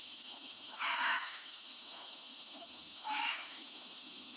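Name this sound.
hiss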